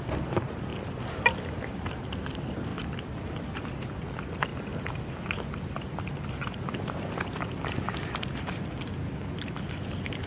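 Several cats eating wet food from a plastic tub: scattered small clicks and smacks of chewing and lapping.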